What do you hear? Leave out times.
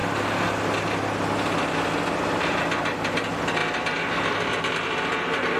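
Diesel engine of a heavy-haul cargo vehicle running steadily with a low hum.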